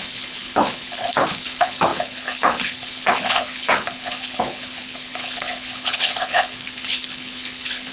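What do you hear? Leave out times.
Knife dicing cooked chicken breast on a plastic cutting board.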